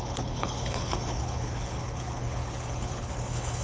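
A vehicle engine idling with a steady low hum, with a few light clicks in the first second or so.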